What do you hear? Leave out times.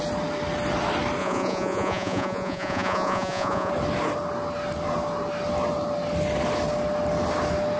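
Vacmaster vacuum running with a steady whine as its hose works over carpet.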